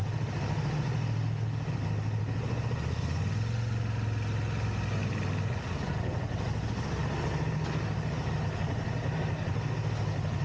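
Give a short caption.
A motor vehicle engine running steadily, a deep low hum that steps slightly down and up in pitch now and then.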